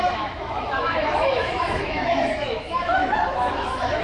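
Indistinct chatter of many voices talking at once: cheerleaders and others milling about in a large gym hall.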